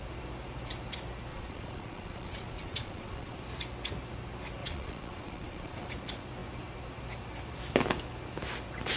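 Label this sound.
scissors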